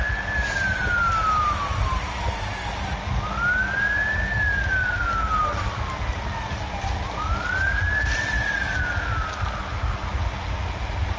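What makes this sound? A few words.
siren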